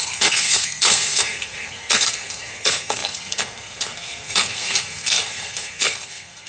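A hand hoe chopping into soil and roots in irregular sharp blows, roughly one or two a second, fading out near the end.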